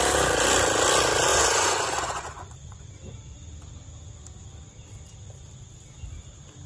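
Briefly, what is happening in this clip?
Handheld electric bag-closing sewing machine running as it stitches the top of a filled corn sack shut.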